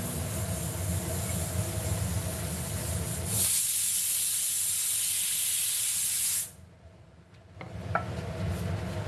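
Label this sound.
pressure cooker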